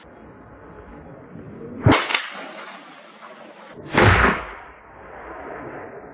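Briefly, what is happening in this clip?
Hunting rifle shots.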